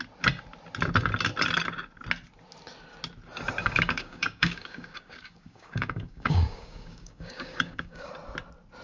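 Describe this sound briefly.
Steel brake shoes, return springs and clips clicking and rattling against a VW Beetle's rear drum brake backing plate as they are fitted by hand, in several short bunches of irregular clicks.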